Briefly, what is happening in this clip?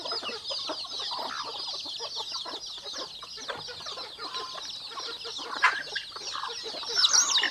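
A flock of chickens: many young chicks peep constantly in a high chorus, while adult hens cluck now and then.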